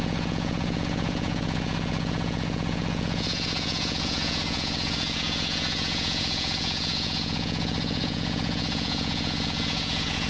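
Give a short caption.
Large sawmill circular saw blade ripping lengthwise through a big salam log, with a steady low hum from the saw's drive underneath.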